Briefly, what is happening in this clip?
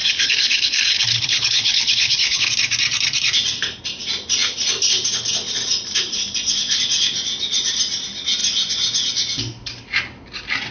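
A flat steel scraper blade scraping thick rust off the iron handle of old pincers in quick repeated strokes, a harsh, gritty rasp with short pauses.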